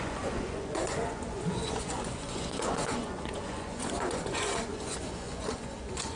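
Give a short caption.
A cheap 3110 tripod being handled as its legs are extended.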